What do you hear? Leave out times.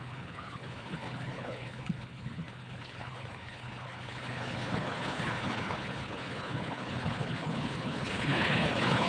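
Sea waves breaking and washing up a sandy beach, swelling and fading in several surges.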